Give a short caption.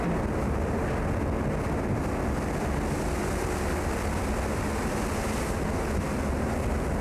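Steady rush of wind and breaking seas washing along a cargo ship's hull, with wind buffeting the microphone.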